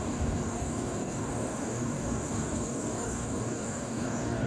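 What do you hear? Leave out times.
N700A Shinkansen train pulling into the station, its cars running past with a steady rush of wheel and running noise.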